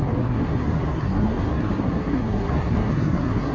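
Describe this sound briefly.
A diesel train's engine running at the station.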